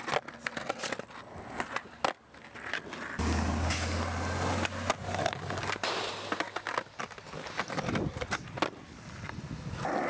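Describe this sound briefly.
Skateboard wheels rolling over rough stamped concrete, broken by repeated sharp clacks and slaps of the board's deck and tail hitting the ground as tricks are tried.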